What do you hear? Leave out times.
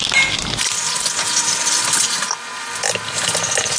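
A spoon or spatula stirring and scraping in a mixing bowl of pie filling.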